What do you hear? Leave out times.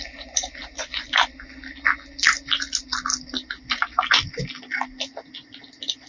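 Close-miked eating sounds.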